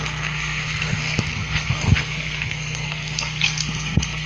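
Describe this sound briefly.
Churro dough frying in hot oil in a pot: a steady bubbling sizzle. A few sharp clicks come through it.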